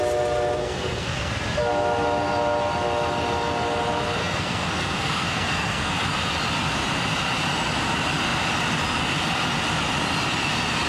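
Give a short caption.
Amtrak Auto Train's diesel locomotive sounding its horn in a series of loud blasts as it comes up and passes, the chord dropping in pitch as it goes by.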